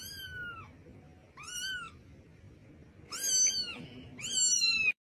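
Kitten meowing four times, each high meow rising then falling in pitch, the last two the loudest: crying at its empty food bowl.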